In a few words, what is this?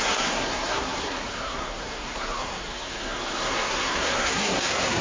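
ocean waves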